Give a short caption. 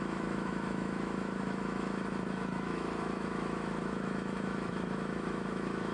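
Small petrol engine of an IW Mauki H6.5 mole-control machine running steadily at a constant speed.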